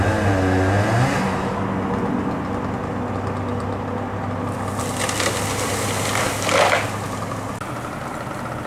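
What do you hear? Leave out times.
Two-stroke chainsaw idling, revved hard in three short bursts.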